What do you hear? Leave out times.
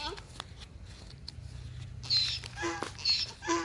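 An animal calling.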